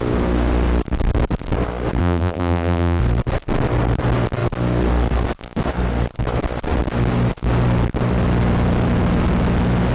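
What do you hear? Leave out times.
Loud hiss of static from an analog FPV video receiver with no signal.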